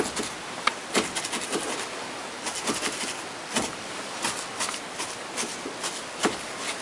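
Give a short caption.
A large round paintbrush stippling paint onto a fascia board: dense, irregular dabs and scrubbing of the bristles against the board.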